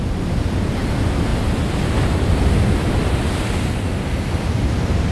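Wind and waves on a stormy open sea: a steady rush of wind over rough, breaking water, swelling slightly a couple of seconds in.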